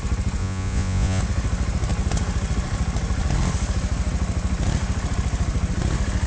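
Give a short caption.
Trials motorcycle engine idling steadily, a fast even low putter with no revving.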